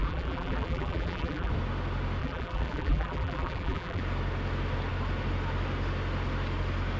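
Steady low rumble and rushing noise of a moving vehicle, heard from on board.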